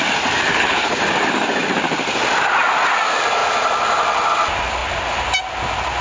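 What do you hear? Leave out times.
Electric passenger train passing at speed.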